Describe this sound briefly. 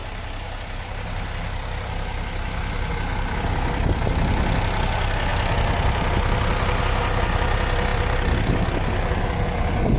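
Diesel engine of a MAN TGX 26.460 truck (12.4-litre straight-six) idling steadily.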